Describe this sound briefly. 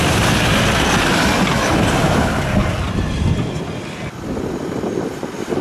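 Off-road 4x4s driving through deep snow: a Toyota Hilux pickup passes close by, its engine and tyres in the snow loud and dense.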